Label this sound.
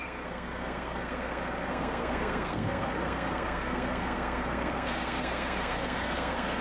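train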